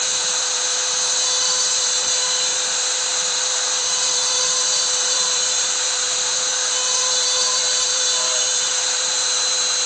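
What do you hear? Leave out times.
Small CNC router spindle running at high speed with a steady whine, its fine engraving bit cutting into a clear acrylic block.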